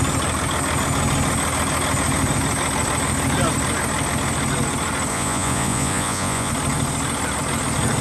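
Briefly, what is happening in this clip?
Paccar MX13 inline-six diesel in an emissions-deleted Peterbilt 386, idling steadily close to the open engine bay.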